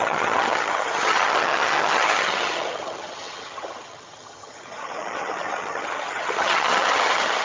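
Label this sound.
ocean waves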